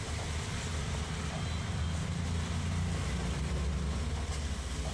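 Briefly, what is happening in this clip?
Steady low rumble of motor-vehicle engines and road traffic.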